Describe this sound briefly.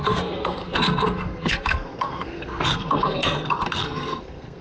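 Hand deburring tool scraping corrosion out of the wheel-bearing seat of a Skoda Octavia 4x4's rear hub carrier: a series of short, irregular metal-on-metal scraping strokes.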